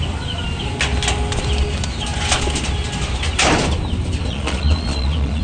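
Domestic pigeons feeding at a tray: irregular pecking clicks, a brief flutter of wings about three and a half seconds in, and a steady low rumble underneath.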